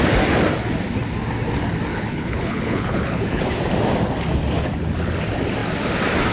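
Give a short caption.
Small waves washing up on a sandy shore in slow surges.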